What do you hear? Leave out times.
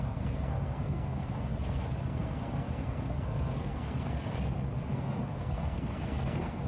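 Wind buffeting the microphone in a steady low rumble, with choppy water splashing and hissing now and then.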